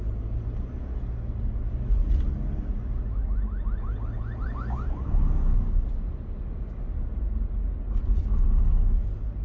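Steady low rumble of a car's engine and tyres, heard from inside the cabin while cruising on an expressway, with a brief rapid rattle about three to five seconds in.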